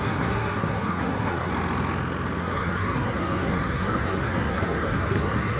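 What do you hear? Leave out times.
Tractor diesel engine running steadily under load, driving a wheat thresher through its PTO shaft, with the thresher's drum churning as sheaves are fed in. A thin, slightly wavering whine sits above the engine.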